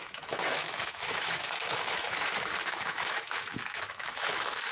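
Clear plastic packaging bag crinkling as it is handled: a dense crackle from about half a second in, easing near the end.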